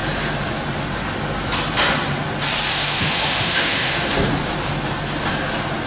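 Shower curtain welding machine running, with pneumatic cylinders venting compressed air over steady machine noise: a short hiss about one and a half seconds in, then a longer, louder hiss lasting about a second.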